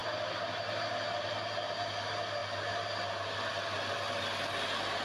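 Heavy diesel truck engines running steadily as a tanker truck and a dump truck approach, a constant low drone.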